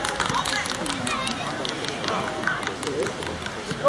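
Players and spectators at an outdoor youth football match shouting and calling over one another during a goalmouth scramble, with scattered short, sharp clicks.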